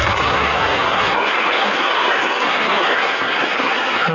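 Shallow mountain creek flowing over rocks, a steady rushing of water. Just before the end a person lets out a short, falling groan.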